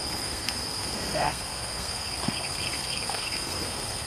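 Insects, crickets or similar, singing steadily in a faint, high-pitched continuous drone at two pitches, with a few faint chirps in the second half.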